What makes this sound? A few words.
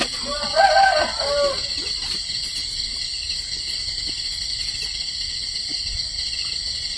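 rooster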